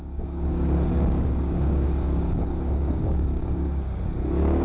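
Small boat's tiller-steered outboard motor running steadily under way, getting louder about half a second in.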